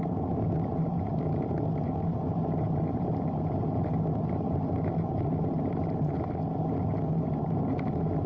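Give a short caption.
Steady rush of wind buffeting the camera microphone, mixed with tyre and road noise, while riding a bicycle along a road at speed.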